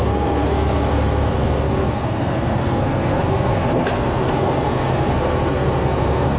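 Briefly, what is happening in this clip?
Semi-truck cab interior at highway speed: the diesel engine drones steadily under an even haze of road and wind noise.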